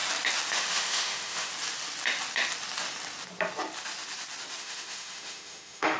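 Ground beef sizzling in a frying pan as a wooden spatula stirs and scrapes it, clicking against the pan now and then. The sizzle fades away, the hot plate having just been switched off. Two louder knocks of the spatula on the pan come near the end.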